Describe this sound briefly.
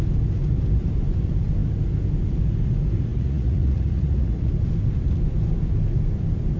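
Steady low rumble inside the cabin of a Boeing 777-300ER airliner: engine and airflow noise heard from the passenger seat as the plane comes in to land.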